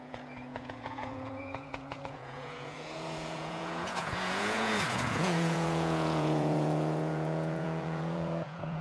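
Mitsubishi Lancer Evolution rally car's turbocharged four-cylinder engine approaching at speed and passing close, with scattered sharp pops. Its note climbs and grows louder, dips sharply as the car passes, then holds high and loud as it pulls away, until the sound cuts off suddenly about eight and a half seconds in.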